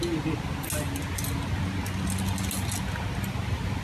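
Metal climbing hardware (carabiners and protection gear) clinking and jingling in a string of light clicks, with one sharper click about a second in.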